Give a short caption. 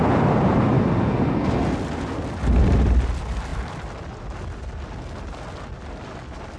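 Airliner crash noise.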